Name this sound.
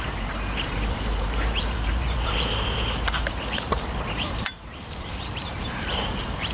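crow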